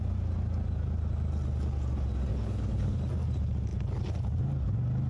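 CFMOTO ZFORCE 950 HO Sport side-by-side's V-twin engine running loud and close, its pitch rising briefly about three and a half to four and a half seconds in.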